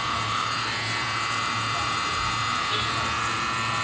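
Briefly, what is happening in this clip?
Electric tattoo machine running steadily with a high buzz while the needle works on skin.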